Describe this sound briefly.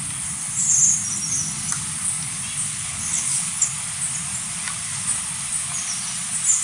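Woodland ambience: a steady high insect drone, scattered short high bird chirps and a steady low rumble underneath.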